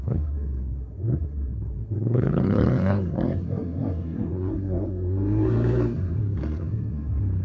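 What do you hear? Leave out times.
Polaris Scrambler 850 ATV's parallel-twin engine, fitted with a Big Gun EXO exhaust, revving and accelerating in several hard bursts, its pitch climbing and falling each time.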